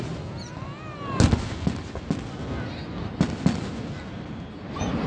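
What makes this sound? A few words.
fireworks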